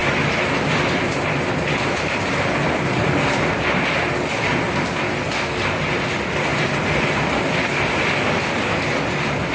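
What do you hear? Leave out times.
A fishing vessel's machinery running: a steady mechanical rumble and hiss with a light, uneven clatter.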